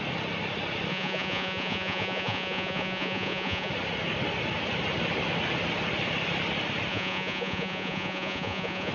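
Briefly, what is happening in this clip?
Ocean waves washing onto a beach.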